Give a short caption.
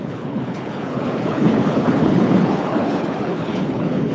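Water rushing and splashing along a Pearson 35 sailboat's bow as it sails through choppy water, with wind buffeting the microphone. The sound shifts abruptly a few times.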